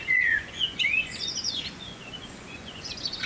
The Long Man of Wilmington, South Downs, UK - The Long Man of Wilmington Dawn Chorus